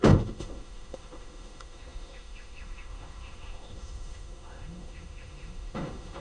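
A pickup truck's door shuts with a single loud slam about a third of a second in. Then a bird chirps a quick run of short, high notes for a couple of seconds.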